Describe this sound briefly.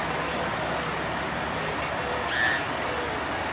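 Diesel semi truck running steadily as it pulls a livestock trailer away.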